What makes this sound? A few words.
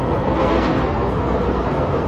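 train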